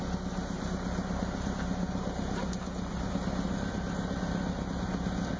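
Tractor engine running steadily while driving its snowblower attachment, which throws snow; an unbroken low hum under a steady rushing noise.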